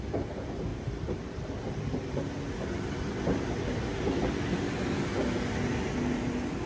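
Sydney Trains double-deck electric suburban train rolling past along the platform. Its wheels clack irregularly over the rail joints under a steady rumble, with low humming tones from the train's running gear.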